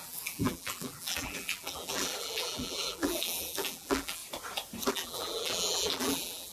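Close-up eating sounds of two people eating rice and dal by hand from steel plates: wet chewing and lip smacks, and hands squishing and mixing rice on the plates. There is a steady run of short sharp clicks and smacks.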